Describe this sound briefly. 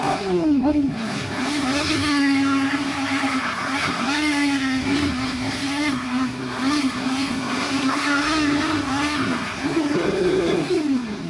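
Motorcycle engines revving hard during burnouts, the pitch swinging up and down over and over as the rear tyre spins.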